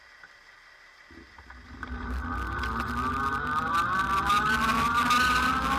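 Wind noise buffeting the bike-mounted camera's microphone, starting about one and a half seconds in as the electric bike gets moving, with a whine from its hub motor that rises slowly in pitch as it speeds up.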